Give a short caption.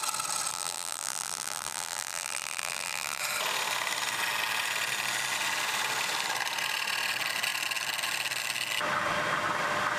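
Wood lathe spinning a wooden blank while a turning chisel held on the tool rest cuts into it: a continuous scraping hiss with a high ringing squeal.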